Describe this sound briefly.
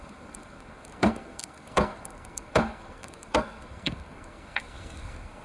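Axe blows striking a log.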